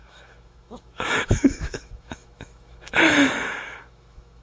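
Two short breathy vocal sounds, about a second in and about three seconds in, the second a sigh-like sound falling in pitch.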